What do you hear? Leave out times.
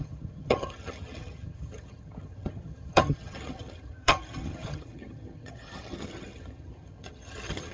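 Metal squeegee dragged through soapy foam and water across a wet shag rug: wet swishing strokes.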